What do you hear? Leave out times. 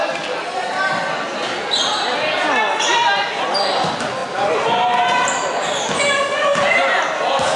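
A basketball being dribbled on an indoor gym court, under many voices of players and spectators talking and calling out in a large hall.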